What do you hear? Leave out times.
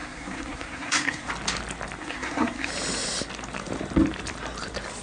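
Eating sounds: chopsticks and a spoon picking at braised mackerel in a pot.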